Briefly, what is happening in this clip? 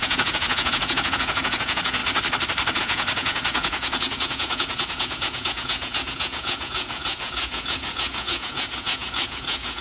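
Small homemade steam engine running: steam hissing out in rapid, even puffs as the flywheel turns.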